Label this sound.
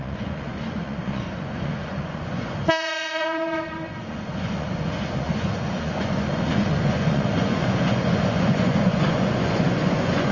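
freight train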